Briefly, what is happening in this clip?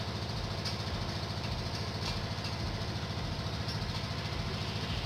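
Steady engine-like drone of a machine running without change, with a few faint clicks of small metal parts as a nut and washers are worked onto a T-bolt.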